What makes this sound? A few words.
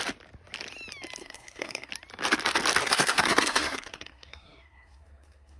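cat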